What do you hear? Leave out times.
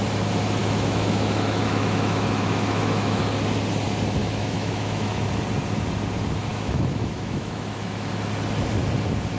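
Steady, loud machinery drone of a grain auger and fan running while dry shelled corn drains out of a hopper-bottom trailer into the auger, with a constant low hum under an even rushing noise.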